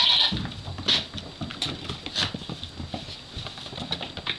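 A Nigerian Dwarf goat kid bleats, high-pitched and quavering, stopping about half a second in. Then come scattered light taps and rustles of small hooves skipping over a straw- and leaf-strewn dirt floor.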